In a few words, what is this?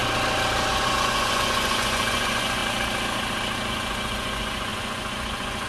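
diesel engine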